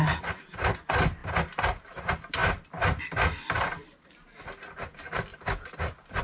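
A block of sharp yellow cheese rubbed up and down a handheld metal grater: quick rasping strokes, about four a second, with a short pause about four seconds in.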